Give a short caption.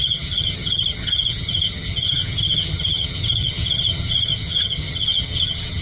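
Night chorus of crickets.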